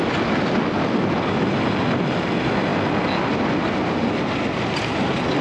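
Motorcycle being ridden on the road, likely the rider's Yamaha MT-15: a steady mix of engine and wind and road noise at an even level.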